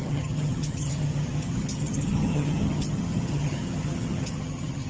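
Road bike drivetrain being spun by hand: the chain runs over the 8-speed rear sprockets and through the rear derailleur with a steady metallic whir and scattered clicks and rattles, as the derailleur is tested after adjustment.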